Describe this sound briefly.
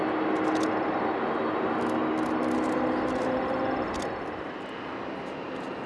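Jet engines of a Boeing 747 freighter running at taxi power: a steady roar with a low hum.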